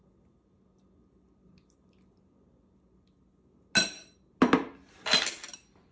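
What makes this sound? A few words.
spoon and dishes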